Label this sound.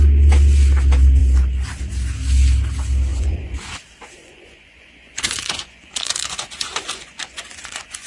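paper handling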